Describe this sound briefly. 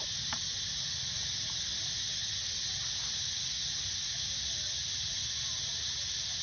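Steady high insect drone from an outdoor insect chorus, with a low rumble underneath.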